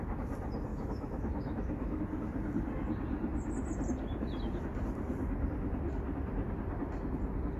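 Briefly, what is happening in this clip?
Distant steam-hauled train approaching, heard as a steady low rumble, with small birds chirping now and then.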